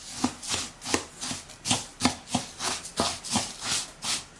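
Wooden spatula stirring and scraping dry couscous semolina around a wooden bowl, a gritty scrape about three times a second.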